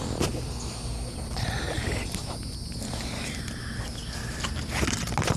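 Tiny plastic items and their wrapping being handled and peeled by hand: scattered light clicks and rustles, with one sharp click about five seconds in, the loudest sound.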